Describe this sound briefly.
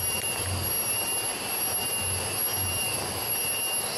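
Steady high-pitched drone of forest insects, several thin tones held without a break.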